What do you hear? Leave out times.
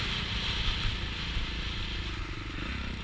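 Motocross bike engine running hard, heard from a helmet-mounted camera with wind and rattle.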